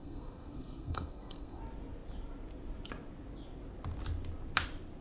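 A scattering of light clicks and taps, about eight or nine of them, the loudest near the end: a Nintendo Switch console being handled and repositioned under a microscope.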